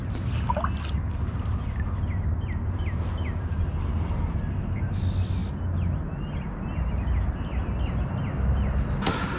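A steady low outdoor rumble with faint, short, high bird chirps several times. A louder rustling comes in near the end.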